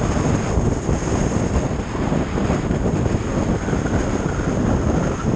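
Motorcycle cruising at road speed: a steady rush of wind over the microphone mixed with engine and road noise.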